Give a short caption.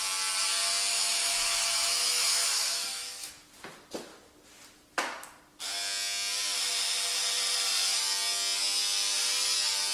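Corded electric hair clippers buzzing steadily as they shave hair off a head.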